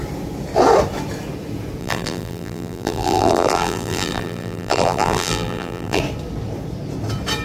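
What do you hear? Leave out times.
Perforated metal slotted spoon clinking and scraping against a metal kadhai and bowl while scooping fried cashews and raisins out of hot ghee. About eight sharp clinks, each with a brief metallic ring.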